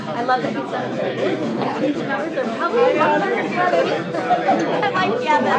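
Several people talking at once in a room, an overlapping background conversation with no single clear voice.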